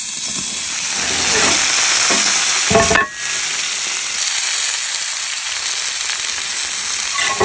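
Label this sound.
sizzling steak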